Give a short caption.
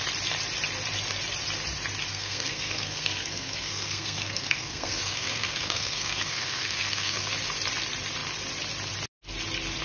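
Sliced shallots frying in hot oil in a metal kadai: a steady sizzle with light crackling.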